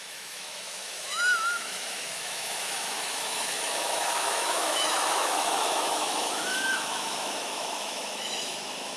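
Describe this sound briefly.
Baby long-tailed macaque crying: short squeals that rise and fall in pitch.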